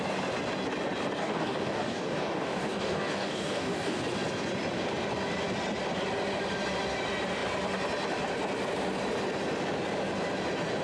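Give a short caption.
A long mixed freight train of boxcars, tank cars and coal gondolas rolls past close by: the loud, steady rumble and clatter of steel wheels on the rails as car after car goes by.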